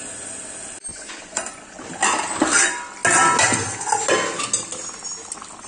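Steel cookware clinking: a steel plate lid and utensils knocking against a kadhai as it is uncovered. There are several sharp clinks between about one and a half and four seconds in, and softer clatter after them.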